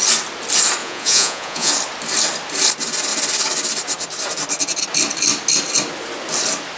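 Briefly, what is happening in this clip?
Wire brush scrubbing blistered, stripper-lifted paint off a die-cast metal model car body.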